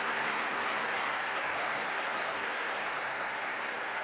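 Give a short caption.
Audience applauding steadily in a concert hall.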